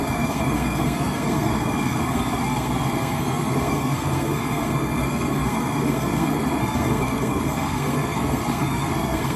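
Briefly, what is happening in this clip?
Gas brazing torch flame burning steadily with a continuous rushing hiss as it heats the pinched-off copper process tube of a refrigerator compressor to braze it shut, the final sealing step after the refrigerant charge.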